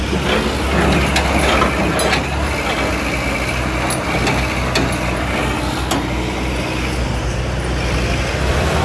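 Diesel engines of Hydra pick-and-carry cranes running steadily under load, with a handful of short, sharp clanks scattered over the top.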